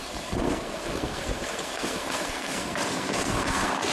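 A person running on a tarmac road, footfalls about three a second, growing louder towards the end as the runner comes close, over a steady hiss.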